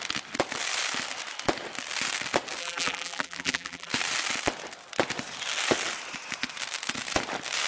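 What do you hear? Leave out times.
Consumer firework cakes firing shot after shot, giving a dense run of sharp cracks and bangs over continuous hissing and crackling.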